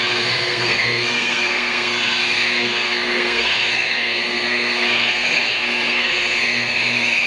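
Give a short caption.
DeWalt rotary polisher with a wool pad running steadily on car paint, its motor whine wavering in pitch at times as the pad is worked across the surface.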